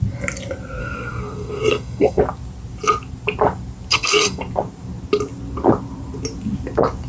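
A person gulping water from a glass mug close to the microphone: a string of loud swallows and throat sounds, irregularly spaced, loudest near the end.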